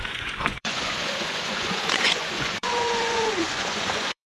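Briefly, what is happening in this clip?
Edited sequence of outdoor sounds: bicycle tyres crunching over a gravel trail with many small clicks.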